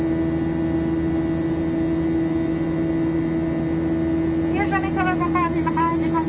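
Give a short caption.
Jet airliner cabin noise heard from a window seat beside the engine in flight: a loud, steady drone with a strong constant hum. Faint voices run under it for much of the time.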